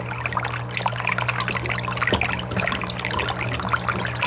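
Aquarium powerhead running submerged in a basin, its outflow splashing and churning at the water surface over a steady low motor hum; it runs quietly without rattling, its impeller now turning on a replacement shaft made of a finishing nail wrapped in heat shrink tubing. Right at the end a thump, and the hum and splashing cut off suddenly.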